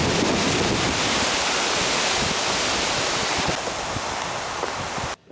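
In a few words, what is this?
wind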